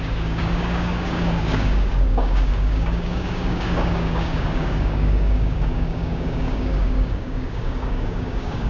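Off-road 4x4's engine running steadily at low speed, with tyres rolling over the rough, rubble-strewn floor, heard inside a narrow rock tunnel.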